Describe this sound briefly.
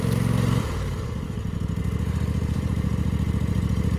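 Small gasoline engine of a pickup-mounted fire-fighting pump unit, described as much like a lawnmower engine, running steadily.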